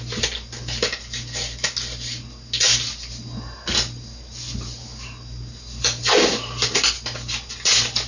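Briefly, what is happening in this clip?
Blue painter's tape being pulled off and handled, with tearing and crinkling and a few sharp clicks, over a steady low hum.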